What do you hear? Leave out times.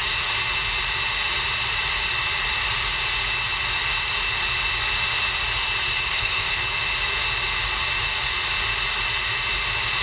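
English Electric Lightning's Rolls-Royce Avon turbojet running steadily on the ground, a constant high whine over a low rumble that holds at one pitch throughout.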